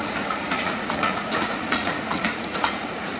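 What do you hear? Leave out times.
A train of passenger coaches hauled by a Class 33 diesel locomotive runs past.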